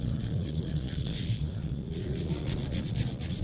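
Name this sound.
pen on paper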